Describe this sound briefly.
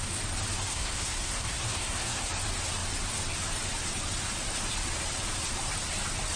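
Steady, heavy rain: an even hiss of countless drops with no breaks.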